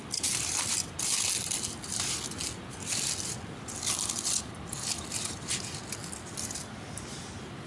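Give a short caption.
Aluminium foil packet being pulled open by hand.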